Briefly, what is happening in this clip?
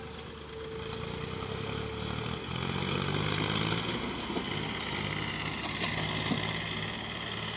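Diesel engines of an excavator and farm tractors running.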